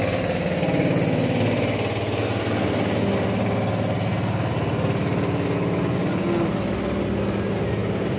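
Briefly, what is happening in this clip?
Water tanker truck's engine running close by.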